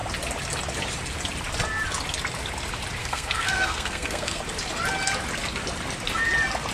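Floodwater trickling and running steadily where an overflowing drain has flooded the ground. A few short, faint high calls repeat about every second and a half over the water.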